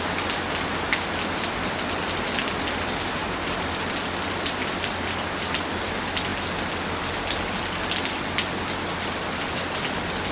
Halenfeld, Buchet, Deutschland - Regen auf das Vordach / Rain falling on the canopy
Ein starker Regen fällt aufs Vordach. Links läuft die Dachrinne über.
A heavy rain falling on the canopy. On the left the water runs over the gutter.